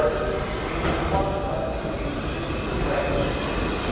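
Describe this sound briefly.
New York City Subway R160 train pulling into the station and running past close alongside the platform, with a steady rumble.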